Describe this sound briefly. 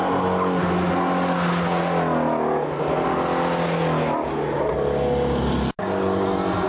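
Ford Mustang Shelby GT350 flat-plane-crank V8s at hard throttle on a race track, the engine note climbing and dropping through upshifts and lifts as the cars lap and pass. The sound jumps abruptly a few times, between separately recorded passes.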